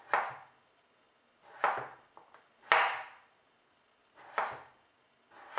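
Chef's knife slicing a peeled potato into thin rounds on a wooden cutting board: five separate cuts, each ending in a knock of the blade on the board, spaced a second or more apart.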